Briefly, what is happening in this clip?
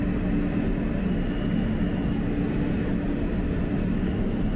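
R160 subway train pulling out of a station and running into the tunnel, heard from inside the car: a steady low rumble and hum with a faint high whine that rises slightly.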